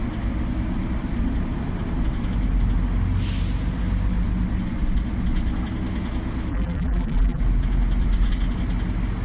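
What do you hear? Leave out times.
Inside a Solaris Urbino 12 city bus.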